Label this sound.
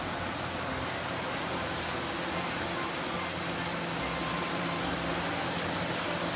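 excavator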